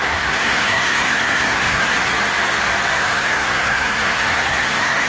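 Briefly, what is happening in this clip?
O-gauge three-rail model train running around the layout: a steady rolling whir of wheels and motor on the track that holds even throughout.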